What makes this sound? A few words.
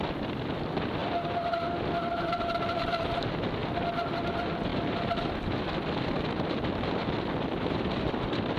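bicycle brakes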